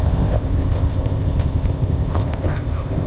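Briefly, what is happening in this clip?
A motor vehicle's engine running steadily, with a few short knocks or rattles along the way.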